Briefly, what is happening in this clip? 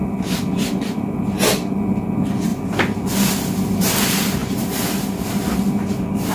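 A steady low hum, with a few soft clicks and a stretch of fabric rustling as a blanket is tucked over a bed and someone moves about.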